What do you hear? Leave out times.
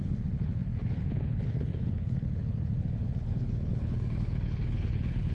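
Motorcycle engines idling and running at low speed close by, a heavy low rumble throughout.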